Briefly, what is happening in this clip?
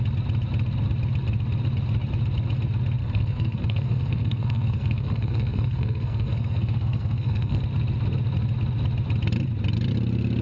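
Motorcycle engine running at low road speed, heard from a camera mounted on the bike, with a steady low note.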